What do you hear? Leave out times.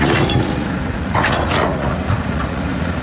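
Caterpillar hydraulic crawler excavator running steadily while digging soil, its engine and hydraulics giving a steady hum with a faint whine.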